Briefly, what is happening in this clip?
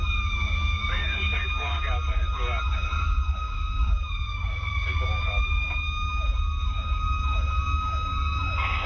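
Fire rescue truck running with its sirens on. One siren's tone holds steady.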